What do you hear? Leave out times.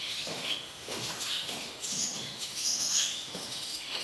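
Small birds chirping steadily: many short, high chirps overlapping throughout.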